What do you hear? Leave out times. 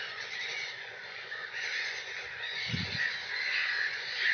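Black-headed gulls calling, many calls overlapping in a steady chorus from the colony, with a few low thumps now and then.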